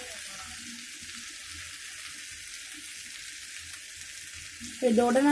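Chopped onion, tomato, carrot and potato sizzling steadily in hot oil as they sauté in a pan. A short burst of voice cuts in about five seconds in.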